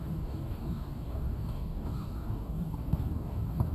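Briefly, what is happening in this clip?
Players' voices calling out at a distance across a basketball court over a steady low rumble.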